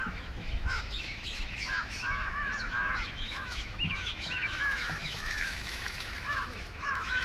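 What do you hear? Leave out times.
Birds chirping and calling in open countryside, a steady run of many short calls throughout.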